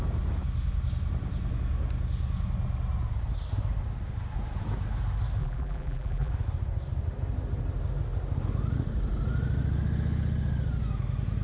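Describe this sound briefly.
Indian V-twin touring motorcycle running at low speed in city riding, heard from the rider's seat. It runs steadily.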